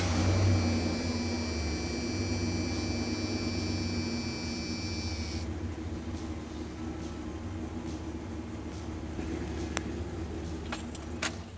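1996 Dodge Ram pickup's gasoline engine catching as it starts, then idling: rough at first, then smoothing out. A thin high whine sits over it for about the first half. The engine is switched off near the end.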